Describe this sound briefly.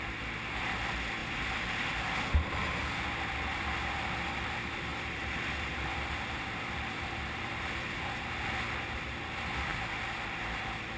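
ATV engine running steadily under way on a gravel trail, mixed with tyre and wind noise on a helmet-mounted camera.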